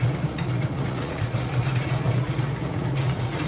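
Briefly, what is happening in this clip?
Portable concrete mixer's motor running steadily, turning the drum as the mix is churned, with an even low hum.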